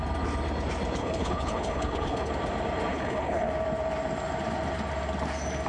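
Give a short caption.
Loco-hauled passenger train of Mk3 coaches rolling past, the wheels clicking over rail joints, growing louder as the Class 67 diesel locomotive pushing at the rear comes by with its EMD two-stroke V12 engine working.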